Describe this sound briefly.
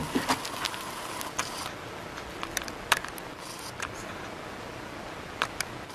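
Camera handling noise: a scatter of faint clicks and ticks from the camera body and lens as it is moved and refocused.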